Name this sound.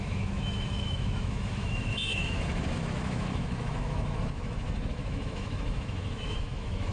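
road traffic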